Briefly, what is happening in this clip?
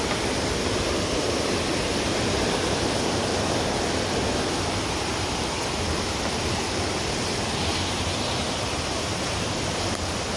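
Creek water cascading over rock ledges and small falls, a steady rushing noise.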